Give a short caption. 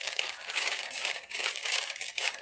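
Clear plastic bag crinkling and tearing as hands pull it open and draw out a plastic miniature tentacle piece.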